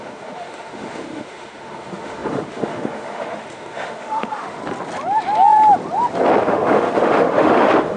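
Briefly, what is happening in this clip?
Gusty wind buffeting the microphone, with small waves lapping and indistinct voices.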